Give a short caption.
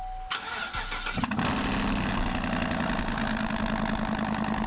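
2015 Chevy Silverado 1500 Z71's engine being started.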